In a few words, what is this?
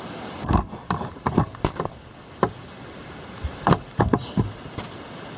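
handling noise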